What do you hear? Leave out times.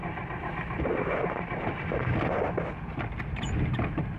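A 1949 DeSoto's flathead six-cylinder engine being started with the dash push-button starter: the starter cranks.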